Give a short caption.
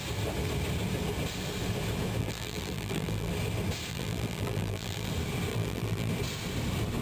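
Narrow-gauge steam tank locomotive 99 6101 working hard under load with its exhaust beating, mixed with the running clatter of the train on the rails.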